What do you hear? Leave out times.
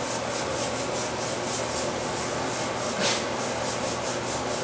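Steady, loud rushing kitchen noise.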